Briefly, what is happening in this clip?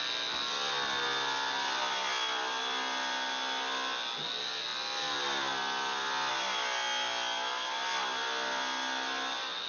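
Corded electric polisher spinning an orange/yellow airway buffing wheel loaded with heavy-cut compound against an aluminum snowmobile tunnel: the cutting stage of polishing.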